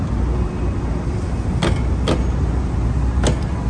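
Three sharp clicks from hand work on a sportbike's rear axle and chain adjuster: two about half a second apart, then a third about a second later. A steady low rumble runs underneath.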